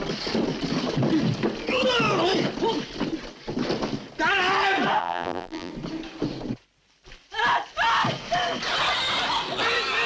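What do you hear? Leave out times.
Shrill squealing cries that swoop up and down in pitch.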